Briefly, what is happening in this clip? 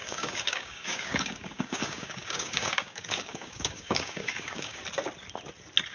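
Hand tools digging into sand and gravel: irregular crunching and scraping with sharp knocks, over a steady hiss.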